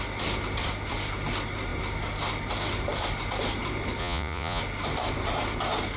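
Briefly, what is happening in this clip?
Small bristle brush dabbing and rubbing on the painted scenery of a model railway layout: faint, irregular scratchy strokes and light taps, over a steady low hum.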